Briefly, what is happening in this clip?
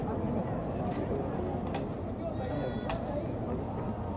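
Open-air stadium background: faint distant voices and chatter at a steady low level, with a few soft clicks.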